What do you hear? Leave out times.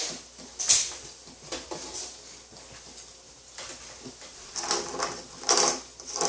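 Hollow plastic surprise eggs being picked up and handled on a wooden table: a series of short, light knocks and clicks.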